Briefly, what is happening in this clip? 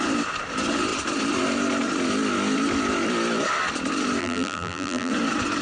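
2012 KTM 300 XC's two-stroke single-cylinder engine pulling under load, its note wavering up and down as the throttle is worked, with short drops several times as it is rolled off and opened again.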